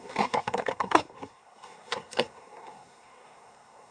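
Hard plastic clicking and knocking as a Vauxhall Astra H glove box is worked loose and pulled out of the dashboard: a quick run of clicks and rattles in the first second and a half, then a couple more knocks about two seconds in.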